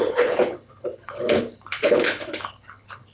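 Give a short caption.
Thick vegetable khichuri (rice-and-lentil porridge) bubbling in an aluminium pot.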